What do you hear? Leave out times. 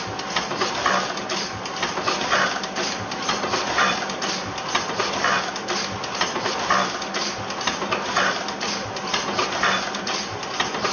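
Several letterpress platen presses running together: a steady, rhythmic clatter of metal clicks and clanks as the platens and feed arms cycle.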